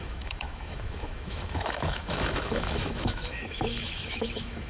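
Handling noise from fishing gear on a plastic kayak: a sharp click about half a second in, then scattered knocks and rustling as tackle is moved and put away.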